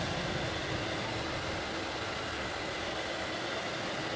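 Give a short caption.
Handheld electric hair dryer running, a steady rush of blown air with a faint motor whine.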